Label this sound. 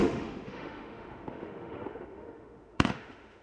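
Roman candle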